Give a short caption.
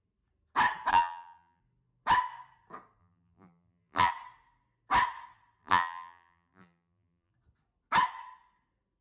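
Shih Tzu barking.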